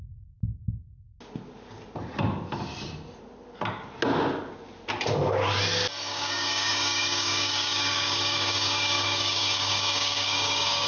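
Table saw ripping a wooden board: a steady cutting noise with a motor hum begins about six seconds in. Before it come scattered clicks and knocks and a rising sweep.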